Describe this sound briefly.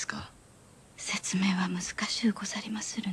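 Speech only: soft, hushed dialogue.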